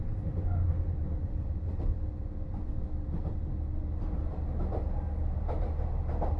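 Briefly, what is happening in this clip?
KiHa 48 diesel railcar running along the line.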